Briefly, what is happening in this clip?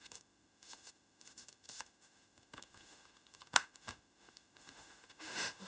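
Plastic Blu-ray case being handled.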